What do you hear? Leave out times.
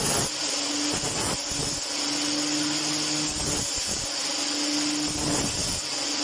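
A bench-mounted angle grinder starts suddenly and runs with a steady high whine while a small metal piece is held against its disc and ground.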